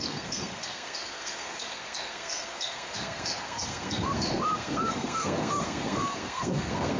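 Four-week-old Weimaraner puppies whimpering: a run of about seven short rising-and-falling whines about four seconds in. Under them, for the first half, a bird repeats a high falling chirp about twice a second.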